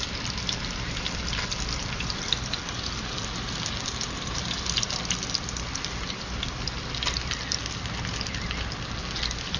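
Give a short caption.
Battered fish nuggets frying in hot oil in a cast-iron skillet.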